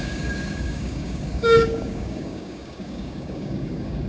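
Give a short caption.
Two diesel shunters, a BR Class 11 leading a Class 08, departing.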